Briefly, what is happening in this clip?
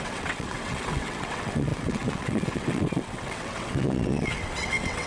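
Outdoor park ambience heard while walking: faint distant voices, with wind gusting on the microphone in several heavy rumbling surges.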